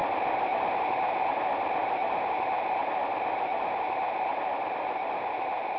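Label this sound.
noise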